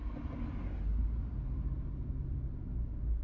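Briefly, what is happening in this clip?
Car driving through city traffic, heard from inside the cabin: a steady low rumble of engine and tyre noise.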